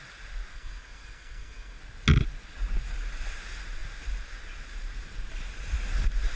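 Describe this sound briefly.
Whitewater rapids rushing past a kayak, a steady noisy hiss of water with a low rumble on the microphone.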